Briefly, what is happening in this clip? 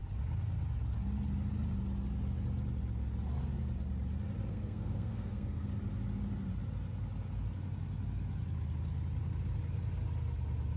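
Off-road 4x4's engine running at low revs on a rock-crawling trail, its revs rising and falling gently.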